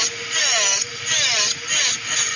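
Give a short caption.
Corded angle grinder with an abrasive disc grinding along the edge of a stone slab. The gritty grinding swells and drops repeatedly as the disc is pressed on and eased off.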